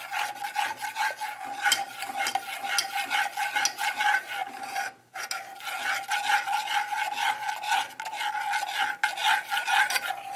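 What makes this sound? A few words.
spoon scraping pot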